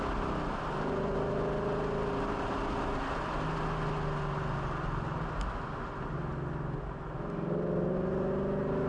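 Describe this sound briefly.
A vehicle engine accelerating and easing off over and over.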